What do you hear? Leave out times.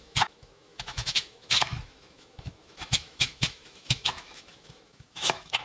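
Kitchen knife chopping vegetables on a wooden cutting board.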